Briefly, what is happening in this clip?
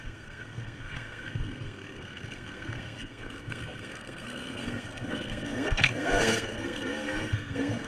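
KTM 300 two-stroke dirt bike engine revving up and down as the throttle is worked over rough trail, with scraping and clatter. Several sharp knocks cut through.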